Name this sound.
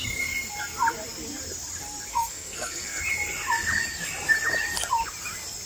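bird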